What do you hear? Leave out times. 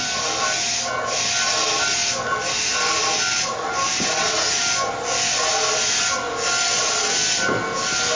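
Keisei 3700-series electric commuter train heard from inside the car as it gets under way: the whine of the traction motors with a steady wheel-on-rail hiss that pulses at an even rhythm.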